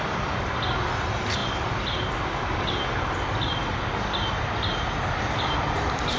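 A small bird chirping: a short, high, slightly falling note repeated about every half second or so, over a steady background hiss.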